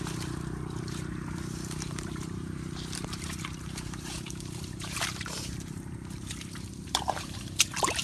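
Hands digging into wet mangrove mud at a crab burrow: squelching and sloshing of mud and water, with sharper wet smacks in the last couple of seconds. A steady low rumble runs underneath.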